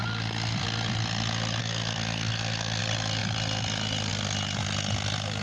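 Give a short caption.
Diesel tractor engine running steadily as it pulls a heavily loaded trolley, so heavy on the hitch that the tractor's front wheels lift off the ground.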